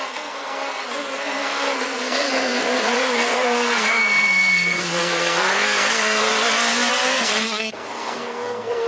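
Peugeot 208 rally car's engine at high revs, growing louder as it approaches. Its pitch drops about five seconds in as it slows, then climbs again as it accelerates away, with a short high squeal just before the drop. It cuts off suddenly near the end to a quieter engine of another rally car.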